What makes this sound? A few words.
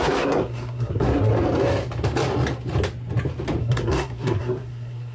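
brine tank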